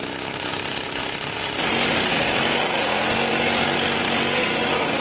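Chainsaw cutting into the timber planking of a wooden boat hull. About two seconds in, it gives way to another handheld power tool running steadily on the hull.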